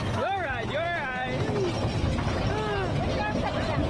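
Roller-coaster riders screaming and laughing, with two big rising-and-falling cries in the first second and a half and shorter ones after, over the low rumble of the moving coaster train.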